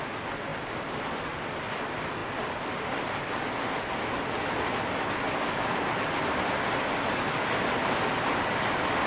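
Rain falling steadily, an even hiss that grows gradually louder through the middle.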